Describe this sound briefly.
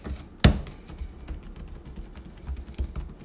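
Sourdough bread dough being kneaded by hand on a countertop: irregular soft knocks, taps and dull thuds as the dough is pressed, folded and pushed against the surface.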